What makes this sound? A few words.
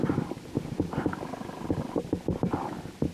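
footsteps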